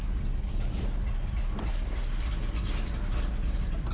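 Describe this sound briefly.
Heavy truck engine idling steadily.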